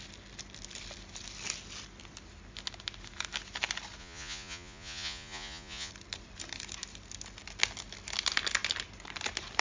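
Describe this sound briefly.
Crackling and crinkling as slime ingredients are handled over a glass bowl: white glue squeezed out and a white foamy mass stirred by hand.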